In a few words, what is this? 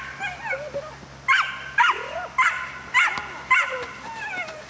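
dog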